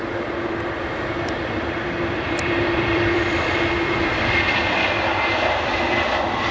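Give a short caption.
Jet engines of an Airbus A330-200 on the runway: a steady rumble with faint falling whines.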